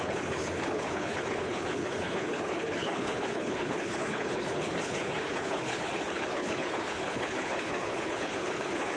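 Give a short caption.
Locomotive MEC 510's air horn sounds the grade-crossing signal, long, long, short, long, over the fast ringing of the crossing bell.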